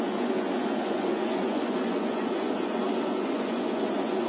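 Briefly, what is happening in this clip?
A steady, loud rushing drone that does not break or change.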